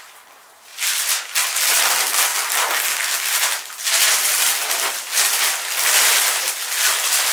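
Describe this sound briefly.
Crinkly flower wrapping being handled, rustling and crackling in irregular bursts with short pauses.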